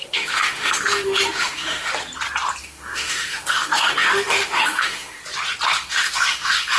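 Wet hands rubbing and sliding small fish over a wet stone slab in quick, irregular strokes, with the splash and squelch of washing water, as the fishes' silvery coating is scraped off.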